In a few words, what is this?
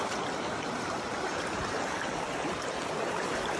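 stream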